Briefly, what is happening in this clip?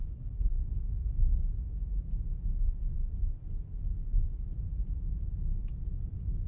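Car driving in city traffic.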